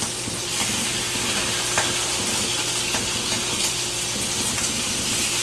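Bone-in beef short ribs searing in butter in a cast iron skillet on high heat: a steady frying sizzle with a few small pops.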